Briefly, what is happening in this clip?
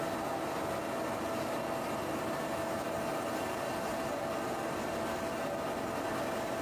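O-M VTLex3000 CNC vertical boring mill running, its large rotary table turning a ring-shaped workpiece against the tool: a steady machine noise with a steady tone held through it.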